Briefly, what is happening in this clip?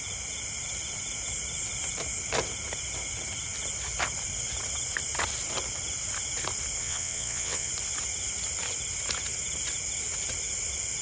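Steady, high-pitched insect chorus, with a few brief clicks and taps scattered through it.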